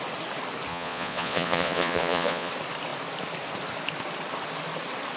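Steady running of a shallow creek, with splashing from a dog wading through the water about two seconds in.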